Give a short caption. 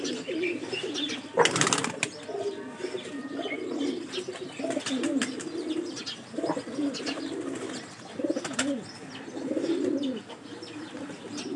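A flock of domestic pigeons cooing continuously, many voices overlapping.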